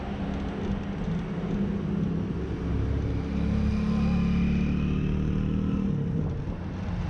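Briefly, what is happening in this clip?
Steady low rumble of road and wind noise from riding a Xiaomi Mi Pro 2 electric scooter, with car traffic passing alongside.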